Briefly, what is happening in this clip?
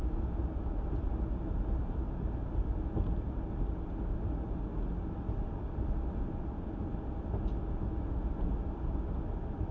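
Car driving, heard from inside the cabin: a steady low rumble of engine and tyre noise, with a few faint clicks in the later part.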